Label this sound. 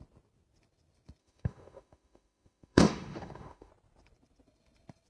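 shotgun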